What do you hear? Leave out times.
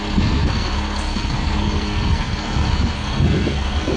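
Diesel engine on a sewer jetter truck idling steadily.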